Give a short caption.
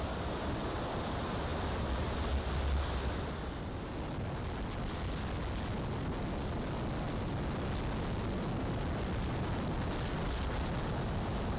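Steady rush of wind and jet noise picked up by a camera mounted on a giant radio-controlled model of an Avro Vulcan in flight, powered by four Jets-Munt 160 gas turbines.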